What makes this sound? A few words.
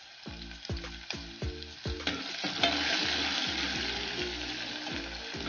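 frying onion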